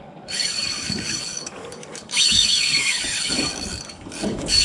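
Fishing reel drag screaming as line is pulled off, a fast ratcheting buzz in three runs, the middle one longest and loudest.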